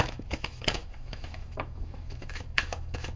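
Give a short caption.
Oracle cards being shuffled and handled, with one card laid down on a cloth-covered table.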